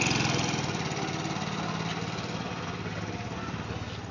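Go-kart's small engine running under throttle as the kart pulls away, growing steadily fainter as it moves off around the track.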